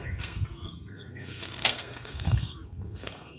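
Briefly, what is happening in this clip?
Wind buffeting the microphone, with crunching footsteps and crackles of dry leaf litter and dead stalks underfoot.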